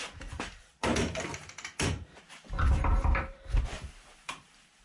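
Hammer knocking on a wheel hub clamped in a steel bench vise to seat it more firmly: a run of separate heavy knocks with a short metallic ring, with a quick cluster of blows around the middle.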